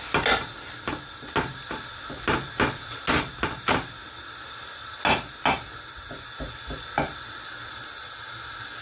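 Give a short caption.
A metal spoon knocking and scraping against a non-stick frying pan as slices of bread are fried and moved about, over a faint steady sizzle.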